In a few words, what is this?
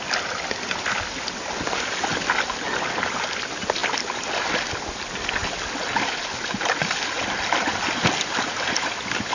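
rowboat oars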